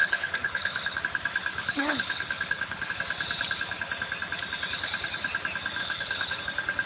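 An insect trilling steadily in a fast pulsing rhythm, about eight pulses a second, faint throughout. A brief voice sound about one and a half seconds in.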